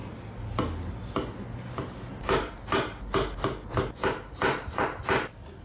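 Kitchen knife slicing a block of pink pickled daikon on a white cutting board, each cut ending in a knock on the board. A few spaced cuts come first, then a steady run of about nine quicker, louder strikes, roughly three a second, that stops shortly before the end.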